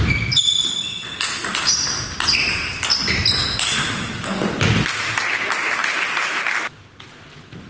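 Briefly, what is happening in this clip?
Table tennis rally in a large hall: the celluloid ball knocking off bats and table, and shoes squeaking sharply on the sports floor.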